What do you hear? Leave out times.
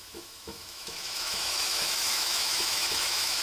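A spatula stirring in a cooking pan with light scattered taps.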